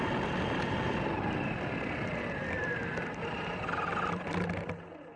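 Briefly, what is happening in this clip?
High-speed RC truck's motor whining as it drives through snow. The whine holds a steady pitch.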